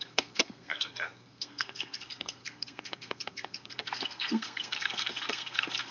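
A man's mouth smacking and slurping as he tastes ice cream off a spoon, drawing air through it: a quick run of wet clicks that thickens into a dense slurp in the second half.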